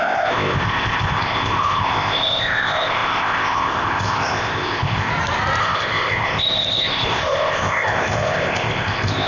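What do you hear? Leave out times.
Hall chatter of many voices and players' calls, echoing in a large hall, with the repeated thuds of a volleyball being served, passed and hit during a rally.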